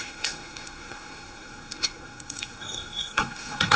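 Plastic Ninja Creami pint container and lid being handled on a countertop: a few scattered light clicks and taps, with a louder knock near the end.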